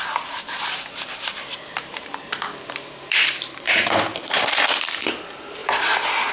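Paint marker rubbing on sketchbook paper, broken by a sharp click and then a run of loud knocks and clatter from a plumber working in the background, with one more click a little later.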